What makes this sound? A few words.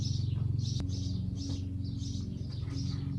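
chirping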